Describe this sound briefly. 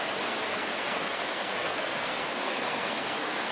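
Waterfall: a steady, unbroken rush of water pouring over rock.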